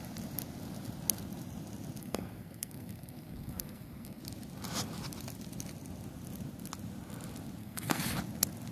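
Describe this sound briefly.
Small pile of dry weeds burning, giving off scattered sharp crackles and pops over a steady low rush.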